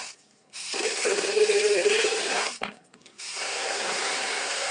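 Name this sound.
cordless drill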